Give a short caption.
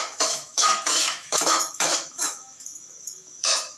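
Metal spoon scraping and clinking against a metal kadai while stirring semolina roasting in ghee.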